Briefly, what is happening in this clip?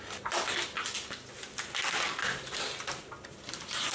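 Clinking and knocking of a kitchen knife and utensils against metal baking trays and a glass tabletop as a green pepper is sliced and a pizza is topped.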